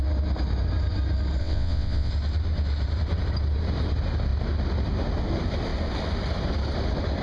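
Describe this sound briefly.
Diesel-hauled freight train approaching and rolling past.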